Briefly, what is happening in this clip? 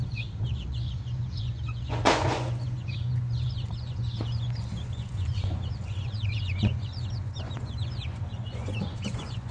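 A brood of baby chicks peeping, many short high-pitched peeps overlapping rapidly and without pause.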